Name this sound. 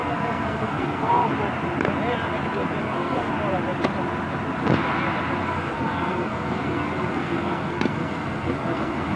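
baseball glove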